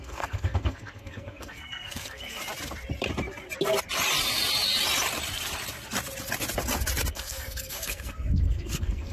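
Mason's steel trowel scraping and knocking as wet concrete is placed and spread on a brick stair step. There are short knocks throughout, a sharp slap a little past a third of the way in, and a rough scraping stretch just after halfway.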